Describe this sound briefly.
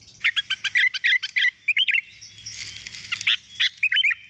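Sooty-headed bulbul singing busily.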